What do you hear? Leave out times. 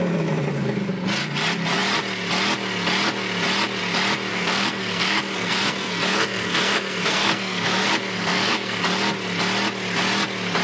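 Chevy 350 small-block V8 in a pickup held at full throttle on the rev limiter, the revs cutting out and picking up again in a rapid, repeated stutter.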